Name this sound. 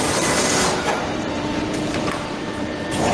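punch press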